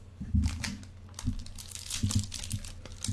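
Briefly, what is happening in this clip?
Foil trading-card pack wrapper crinkling and tearing as a Panini Select Soccer hobby pack is handled and ripped open.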